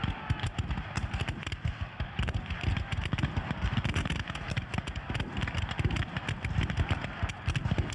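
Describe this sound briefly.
Continuous crackle of re-enactors' black-powder muskets firing, many shots overlapping in a ragged rattle, with men's voices shouting in among it.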